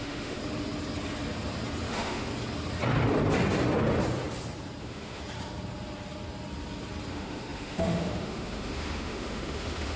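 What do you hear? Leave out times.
Ceiling main T-bar roll forming machine running: a steady mechanical hum with several held tones.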